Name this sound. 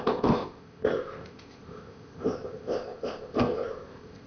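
scissors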